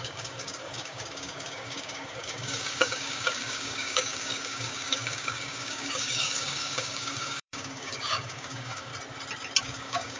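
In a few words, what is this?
ladle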